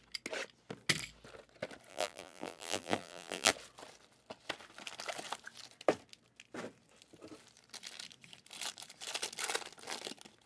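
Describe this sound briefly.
Plastic wrapping on Panini Obsidian football card boxes and a foil card pack being torn open and crinkled by hand.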